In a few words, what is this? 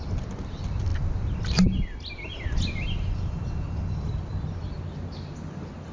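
songbird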